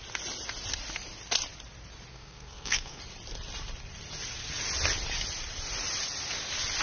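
Grass and leaves rustling under footsteps as someone walks through tall grass, with a few sharp snaps or clicks, the loudest about one and a half seconds in, and a high hiss that swells from about halfway through.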